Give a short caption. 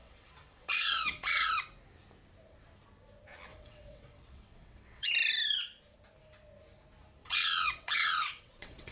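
Baby Alexandrine parakeets squawking loudly and harshly while being spoon-fed: food-begging calls.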